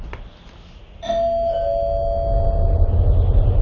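Two-tone ding-dong doorbell chime: the first, higher note sounds about a second in and a lower note follows half a second later, both ringing on and fading over about two seconds. A low rumble swells underneath.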